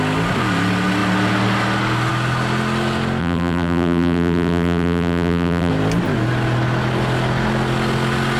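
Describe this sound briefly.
Car engines at full throttle in a roll race, heard from inside a car: engine pitch climbs and drops back at each upshift, several times over.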